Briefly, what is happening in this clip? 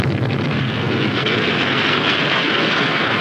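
Missile explosion: a steady roar.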